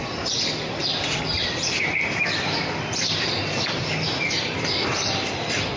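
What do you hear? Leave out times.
Small birds chirping and calling, many short, quick chirps overlapping throughout, over a faint steady low hum.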